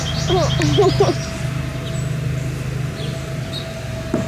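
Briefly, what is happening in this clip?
Longboard wheels rolling and scraping over asphalt.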